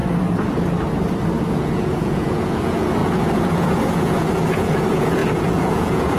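Large hydraulic mining excavator's diesel engine running steadily under load as it swings a full bucket of rock, with a few sharp clacks in the last couple of seconds as the load drops into a steel dump-truck bed.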